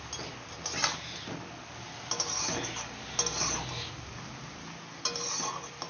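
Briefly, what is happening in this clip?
Metal spatula scraping and stirring red amaranth greens in a metal kadai.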